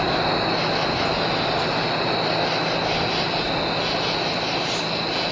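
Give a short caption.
New Jersey Transit diesel locomotive approaching, its engine running as a steady drone.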